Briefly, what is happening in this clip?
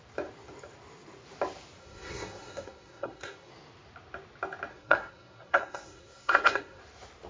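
Irregular small clicks and taps as a screwdriver works on a Rega tonearm and its metal parts are handled.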